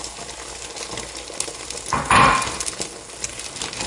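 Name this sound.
frying eggs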